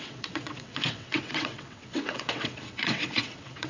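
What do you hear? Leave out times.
Irregular clicks, taps and scrapes of a metal-caged hard drive being worked into a Sony Vaio VGN-N38E laptop's drive bay, fitted under the lifted motherboard edge onto its SATA connector.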